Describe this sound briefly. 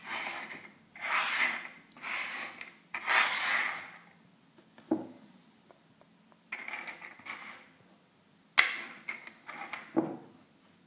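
Walnut-shell halves slid and shuffled across a wooden tabletop.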